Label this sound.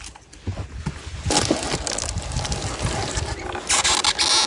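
hive tool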